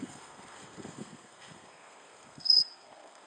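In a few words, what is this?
rustling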